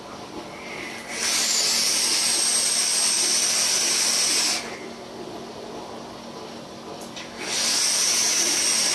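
Homemade sub-ohm box mod fired during two long drags, each a loud airy hiss of air drawn through the hot coil. The first lasts about three and a half seconds and the second about two, with a faint click just before the second.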